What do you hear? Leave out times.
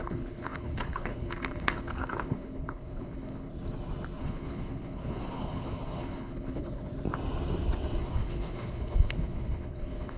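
Knife scraping and cutting through shark meat while the fish is cleaned, with scattered sharp clicks and a steady hum underneath.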